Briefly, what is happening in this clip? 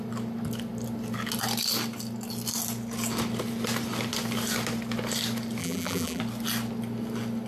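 Kettle-cooked potato chips being bitten and chewed.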